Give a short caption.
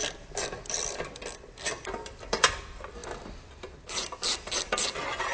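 Socket ratchet clicking in short runs as bolts are backed out of a mini bike's chain guard, with light metal clinks from the tool and parts.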